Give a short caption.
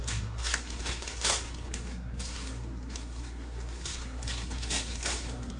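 Trading-card packs being torn open and hockey cards slid and flicked through by hand: a string of paper clicks and wrapper crinkles.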